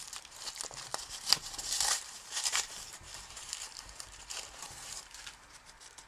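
Paper wrapping crinkling and tearing as it is pulled off a plastic deli cup, with several sharper crackles in the first three seconds and fainter rustling after.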